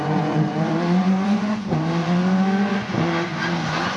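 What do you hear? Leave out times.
Rally car engine driven hard on a special stage: the pitch climbs as it accelerates and drops on lift-offs and gear changes, again and again. Several passes are cut together, so the sound changes abruptly a few times.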